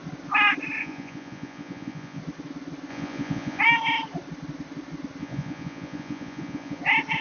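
Domestic cat meowing three times, each a short call about three seconds apart, while being scratched on the head. Underneath, a steady low purr runs throughout.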